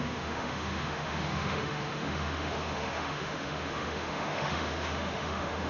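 Hose-fed gas flame torch burning with a steady rushing hiss over a low rumble.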